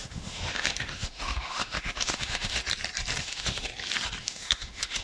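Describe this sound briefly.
White disposable gloves on both hands rubbing, flicking and tapping together fast and hard right at a foam-covered microphone: a dense, unbroken run of quick taps and rustles.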